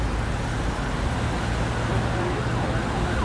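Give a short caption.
Outdoor sound from a phone recording: a steady low rumble and noise.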